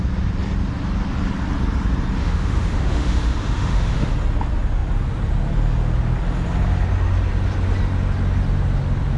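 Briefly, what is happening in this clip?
City street traffic: motor vehicle engines running close by.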